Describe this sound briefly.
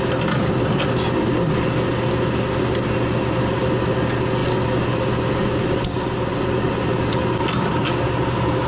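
Steady hum of a running shop machine, with a few light metallic clicks and taps as a snap ring is seated on a transmission overdrive unit.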